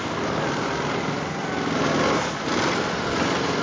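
Argo amphibious ATV on Escargo tracks with angled paddles, driving through deep snow: its small engine running steadily while the tracks churn the snow. It gets a little louder about halfway through.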